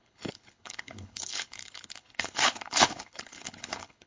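The foil wrapper of a Panini Contenders Draft Picks football card pack crinkling and being torn open by hand. There is a run of rustles and rips starting about half a second in, loudest around two and a half seconds in.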